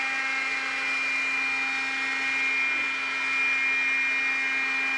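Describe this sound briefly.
iRobot Scooba floor-washing robot running as it scrubs a wet tiled floor: a steady motor whine with several held tones.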